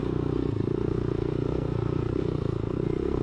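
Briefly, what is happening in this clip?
2008 Honda TRX400EX ATV's single-cylinder four-stroke engine running steadily at low trail speed.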